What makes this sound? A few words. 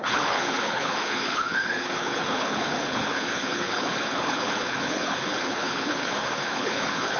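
drain jetter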